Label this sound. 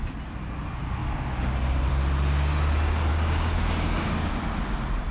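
truck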